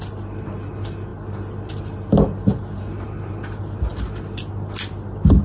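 Scissors snipping a length of brown embroidery thread, a run of small sharp clicks with the loudest snip about four and a half seconds in. A few soft thumps of handling on the work surface, about two and five seconds in.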